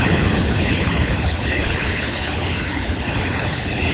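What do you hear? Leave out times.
Florida East Coast Railway intermodal freight cars (double-stack containers and trailers on flatcars) rolling past.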